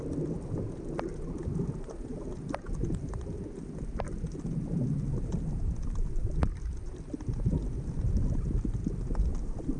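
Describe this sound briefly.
Water noise heard underwater through a submerged camera: a muffled, continuous low rumble of moving water, with many faint sharp ticks scattered through it.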